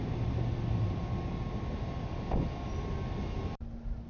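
A car door shut with a single loud thump about two and a half seconds in, over steady outdoor background noise.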